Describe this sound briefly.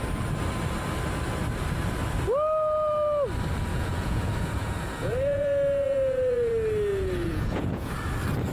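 Heavy wind buffeting a camera microphone as a rider speeds down a long, fast zip line, a steady loud rush with a faint high whine coming and going.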